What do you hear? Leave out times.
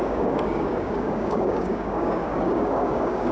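Jet engine noise from a formation of three Kawasaki T-4 jet trainers passing overhead: a continuous rough rumble with no clear whine, swelling and easing a little.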